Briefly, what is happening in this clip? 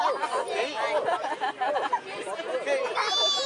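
Young children chattering and calling out over one another.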